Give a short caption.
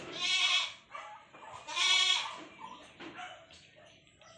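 Goat bleats.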